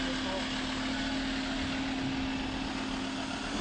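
Ford Ranger Wildtrak pickup's engine idling, with a steady hum that fades just before the end.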